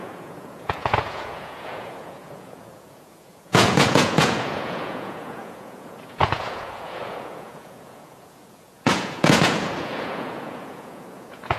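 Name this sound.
fireworks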